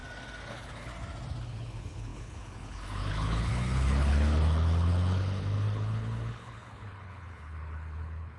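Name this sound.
car engine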